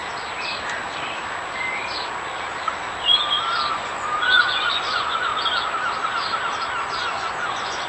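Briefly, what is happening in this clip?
Small songbirds chirping and singing, many short chirps and trills.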